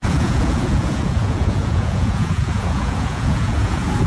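Wind buffeting a phone's microphone: a loud, gusting low rumble with hiss.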